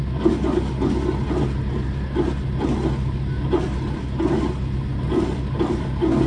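Sailboat's inboard engine idling steadily, a low even hum with uneven pulses over it.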